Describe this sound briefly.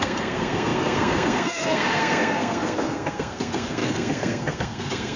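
EP20 electric locomotive and its double-deck passenger coaches passing at speed.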